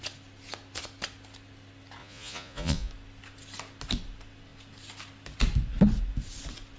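Tarot deck being shuffled by hand: a run of quick, light card flicks, with heavier knocks about two and a half and four seconds in and the loudest cluster of knocks a little after six seconds. A faint steady hum sits underneath.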